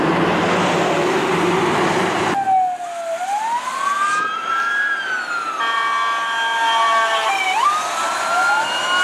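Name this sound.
siren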